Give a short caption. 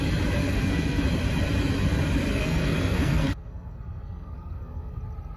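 Diesel-hauled coal train passing close by. A horn sounds as the locomotives go past, falling slightly in pitch.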